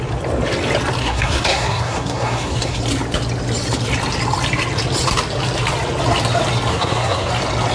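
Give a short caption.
A utensil stirring in a metal cooking pot, with scattered sharp clinks against the pot. Under it runs a steady watery hiss and a low hum.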